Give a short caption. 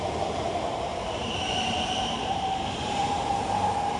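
Class 345 Aventra electric multiple unit pulling away from a station stop, its traction motor whine rising steadily in pitch as it gains speed.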